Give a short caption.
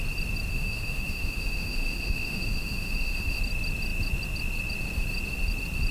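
Night ambience of insects.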